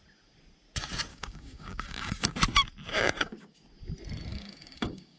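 Spinning reel and rod handled while fighting a hooked fish: a cluster of clicks and rattles about half a second in, lasting two or three seconds with a short wavering buzz in the middle, then one more click.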